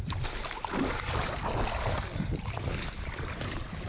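Wind buffeting a body-worn camera's microphone in an uneven low rumble, with scattered scrapes and knocks from close handling.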